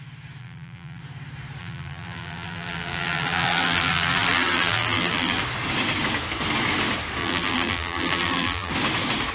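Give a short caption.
Indian Railways express train approaching and passing close by at speed.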